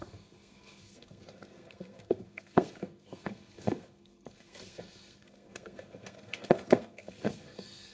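Rubber spatula knocking and scraping against a mixing bowl while melted butter is folded into a waffle batter: irregular soft knocks, a few at a time with short pauses between.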